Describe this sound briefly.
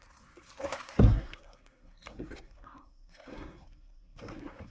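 A hooked bass splashing and thrashing at the surface as it is reeled in beside a plastic pedal boat.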